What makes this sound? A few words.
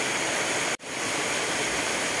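rain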